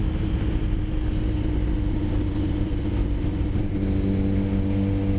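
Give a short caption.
Suzuki GSX-R sport bike's inline-four engine running at a steady cruise under a rush of wind noise.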